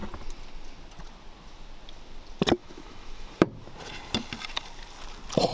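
A few sharp taps and clicks from a plastic squeeze bottle and plate being handled, over a steady background hiss.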